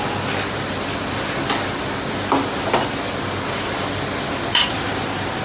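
Metal spoon scooping thick spinach curry, with a few sharp clinks against the pan and bowl, the loudest about four and a half seconds in, over a steady hiss.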